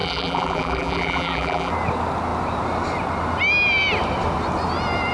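Four short, high, honk-like calls, each rising and falling, over a steady rush of outdoor noise; the third call, about two-thirds of the way in, is the loudest.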